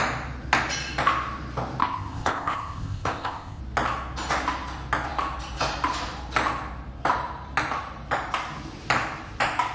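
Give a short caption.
A table tennis rally.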